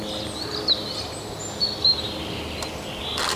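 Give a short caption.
Forest ambience of songbirds chirping over a low steady hum.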